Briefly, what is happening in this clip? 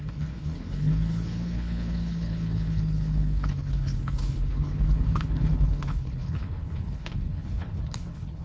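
Fiat 500 car driving with its roof open: low engine rumble and road noise.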